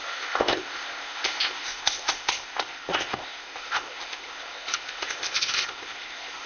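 Irregular wooden knocks and clicks from wood being worked by hand, with a quick run of clicks about four and a half seconds in.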